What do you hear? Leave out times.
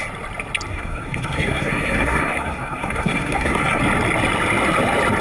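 Underwater scuba breathing heard through a GoPro's waterproof housing: a diver's regulator venting exhaled bubbles in a gurgling rush, with a few short lulls between breaths.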